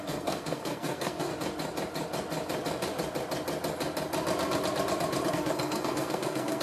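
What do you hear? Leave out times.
CNY E960 portable embroidery machine stitching out a design.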